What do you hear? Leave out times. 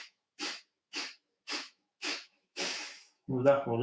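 Kapalabhati breathing.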